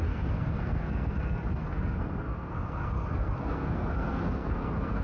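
Wind buffeting the microphone over the running engine of a Hero Splendor single-cylinder commuter motorcycle at riding speed, a steady low rumble.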